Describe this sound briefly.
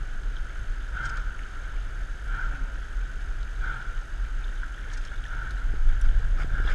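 River current rushing and lapping around the camera.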